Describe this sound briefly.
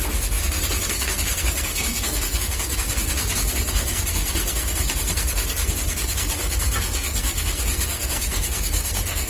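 Fingers scrubbing a shampoo-lathered scalp: continuous wet rubbing of hands through foamy hair, over a steady low rumble.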